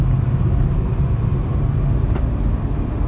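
Tour bus heard from inside, moving: a steady low engine hum with road noise.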